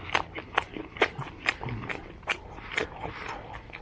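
Small wood fire crackling: sharp, irregular pops, two or three a second.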